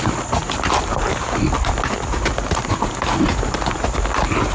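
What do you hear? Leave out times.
Horses' hooves clip-clopping on a dirt track: a string of irregular dull clicks from more than one horse.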